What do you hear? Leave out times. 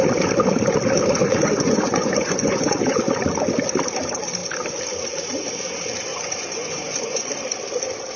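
Scuba regulator breathing underwater.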